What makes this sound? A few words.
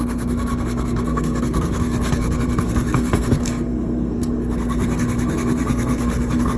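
pencil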